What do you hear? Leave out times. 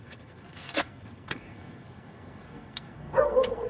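A small kindling fire in a brick grill being fanned with a piece of cardboard: a few quick swishes and scattered small crackles as the wood catches.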